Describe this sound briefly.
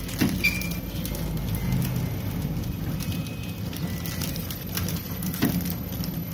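Flow-wrap packing machine running with a steady low hum and a light scattered crackle.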